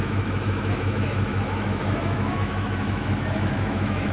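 An engine running steadily at idle: a low, even hum with a fast, regular pulse.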